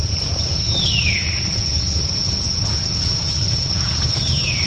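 Steady high-pitched drone of insects, over a low steady rumble, with two short falling calls about a second in and near the end.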